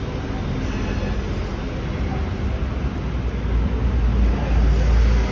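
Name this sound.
background noise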